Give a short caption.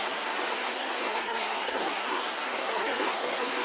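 Steady rushing of a fast, swollen river running over rapids.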